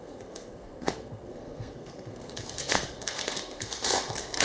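Trading cards being handled and flipped through by hand, with a pack wrapper rustling: a single click about a second in, then a quick run of clicks and rustling over the last two seconds, loudest near the end.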